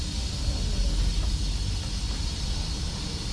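A car engine running steadily: a low, even rumble with a constant hiss over it.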